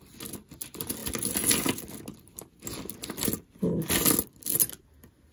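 Small plastic bag crinkling in irregular bursts as it is handled and opened to take out a piece of jewelry. The rustling stops about five seconds in.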